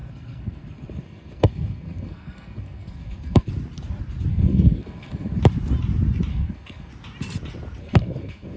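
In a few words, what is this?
soccer ball kick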